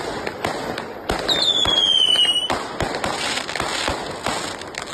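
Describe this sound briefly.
A 49-shot firework cake firing.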